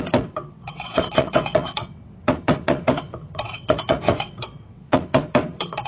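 Rapid light hammer taps on an aluminium GY6 big-bore cylinder, driving it down over the piston onto the crankcase. The taps come in quick bursts of several strikes with short pauses between.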